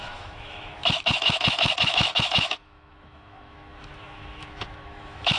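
Airsoft electric rifle firing in full-auto bursts: one burst of about ten rapid shots lasting under two seconds, and a second burst starting near the end, each shot a sharp click over a steady motor-and-gearbox whine.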